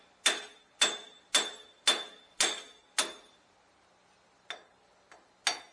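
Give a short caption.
Repeated hammer blows on the backed-out bearing bolt heads, driving a Toyota Tacoma's front wheel bearing assembly out of the steering knuckle.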